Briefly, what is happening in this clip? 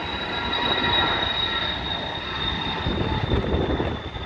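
Dassault Falcon 2000 business jet's two CFE738 turbofans at takeoff thrust during the takeoff roll: a steady high turbine whine over a rough jet rumble.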